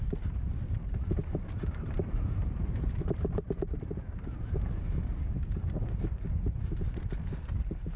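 Wind buffeting the microphone of a camera on a mountain bike riding dirt singletrack, over a constant low rumble of tyres and the bike's rattles over bumps. A quick cluster of rattling clicks comes about three seconds in.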